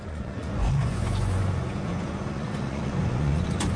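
Car engine running at low speed with road noise, and a short thump about a second in.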